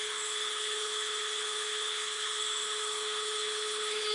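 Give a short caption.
Dremel rotary tool spinning up and running with a steady high whine while cutting a small relief.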